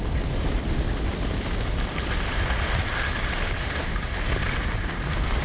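Wind buffeting the microphone as a skier moves downhill, a steady low rumble, over the hiss of skis gliding on groomed corduroy snow.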